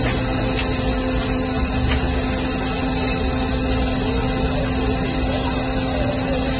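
Steady electrical mains hum with background hiss, and a single sharp click about half a second in.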